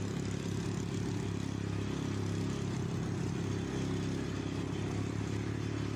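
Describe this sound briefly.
ATV (quad bike) engine running steadily while riding along a dirt trail, heard close up from the handlebars.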